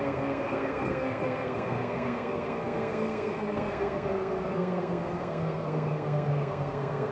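Inside a Metrowagonmash 81-775 "Moscow-2024" metro car under way: the electric traction drive whines in several tones that slowly fall in pitch as the train slows, over the steady rumble of the wheels on the rails.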